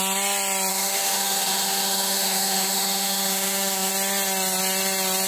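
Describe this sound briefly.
Stihl chainsaw at full throttle ripping a manglid log lengthwise into planks.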